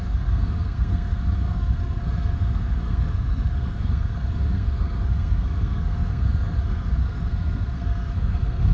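Steady low rumble with a faint constant hum inside a compartment of a 285-series sleeper train. It grows louder just before the end.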